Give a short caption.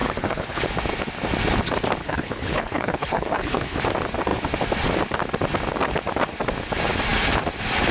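Green painter's tape being pulled off the roll, torn and pressed onto a car side mirror for masking: continuous crackling and rustling with many small, sharp ticks.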